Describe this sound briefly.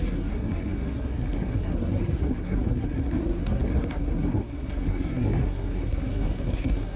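Fishing boat's engine running steadily in a low drone.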